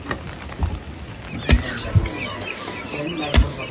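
Long wooden pestle pounding grain in a stone mortar: two heavy thuds about two seconds apart, with chickens clucking between the strokes.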